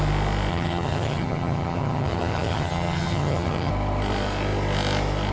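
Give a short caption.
Electric motor running steadily with a low hum, driving a polishing wheel on its extended shaft, while a Honda CBR650 aluminium rear footrest is pressed against the wheel to polish it. The rough hiss of the part on the wheel comes and goes as it is pressed and eased off.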